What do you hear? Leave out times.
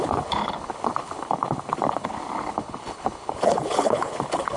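Rain falling.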